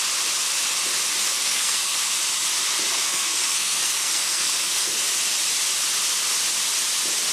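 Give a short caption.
Steam locomotive standing and blowing off steam.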